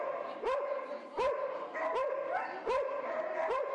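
A dog barking over and over in a steady rhythm, a little faster than one bark a second, loud and echoing slightly in a large hall.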